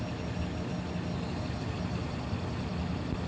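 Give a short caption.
Ord-Bot 3D printer running mid-print: a steady mechanical hum from its stepper motors and the hotend's cooling fan.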